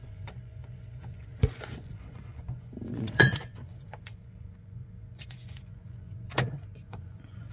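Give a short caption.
Ceramic mug and coffee pods being handled in a mini fridge's freezer compartment: three clinks and knocks against the plastic shelf.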